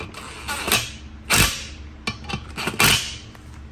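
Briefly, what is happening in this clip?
Cordless power driver run in four short bursts, snugging down the 13 mm side bolts of a valve spring compressor on a Hemi cylinder head.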